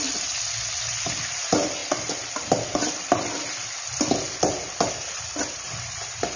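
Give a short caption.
Chopped onions and garlic sizzling in hot oil in a metal wok, being sautéed toward golden brown.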